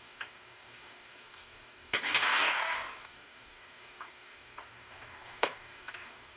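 Chopped pork tipped into a stainless-steel pot of shredded banana heart, the pieces tumbling in for about a second. A single sharp knock comes a few seconds later, with faint scattered ticks around it.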